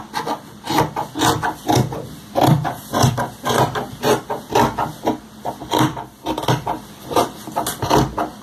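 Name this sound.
scissors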